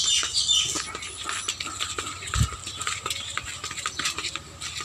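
Irregular light taps and clicks of footsteps on a dirt path mixed with handling noise from a hand-held phone, with a soft low thump about halfway and a faint steady low hum underneath.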